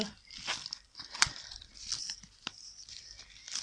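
A small mailing package being torn open and handled, its wrapping crinkling and tearing, with several sharp snaps; the loudest comes about one and a half seconds in.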